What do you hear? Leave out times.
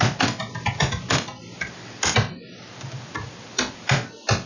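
Typing on a computer keyboard.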